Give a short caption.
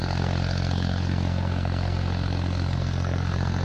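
Diesel engine of a laden stone-carrying steel barge running hard against the current: a loud, steady low drone, with water rushing and splashing around the hull.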